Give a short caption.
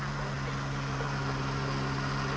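Commercial countertop blender running steadily while blending a fruit smoothie: an even motor hum with a whir over it.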